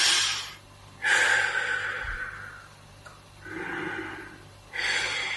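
A man's slow, audible breathing: a short breath in through the nose, then a longer breath out through the mouth that fades away, about twice as long as the inhale. A second, fainter breath in and out follows near the end.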